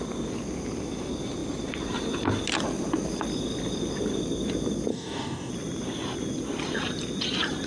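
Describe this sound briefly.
Night insects keep up a steady high trilling chorus over the low, even hiss of a portable gas stove burner. Several short clicks and knocks of a utensil against a small camping pan break in.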